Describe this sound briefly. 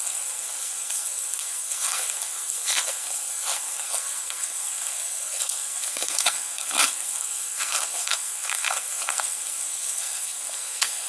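Metal shovel digging into damp soil.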